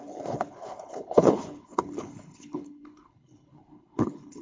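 Cardboard box of flower-pot fireworks being opened and handled by hand: rustling and scraping of cardboard with a few sharp clicks, quieter for a moment near the middle.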